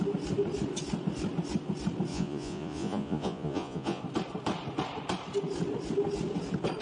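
Large forging press running: a fast, even clatter over a low hum that fades out for a while in the middle and comes back near the end.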